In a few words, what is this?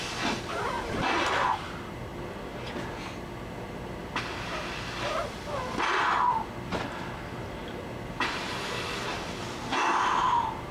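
breath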